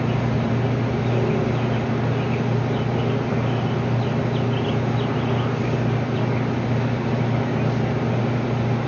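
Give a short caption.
A steady low hum, like a machine running nearby, that keeps an even level.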